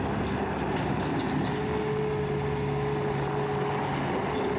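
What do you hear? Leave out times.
Bobcat S590 skid steer loader's diesel engine running steadily as the machine drives and works its bucket.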